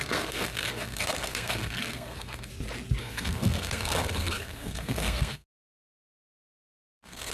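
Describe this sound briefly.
Inflated latex modelling balloon being twisted and handled: faint rubbery rubbing and squeaks, with a few sharper squeaks.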